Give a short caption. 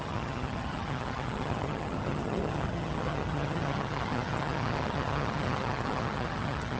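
Severe-storm noise.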